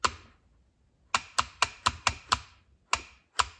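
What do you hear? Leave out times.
Rocker switch flicked on and off over and over, each flick clicking together with the 5-pin automotive relay it triggers as the relay pulls in and drops out. The clicks come singly.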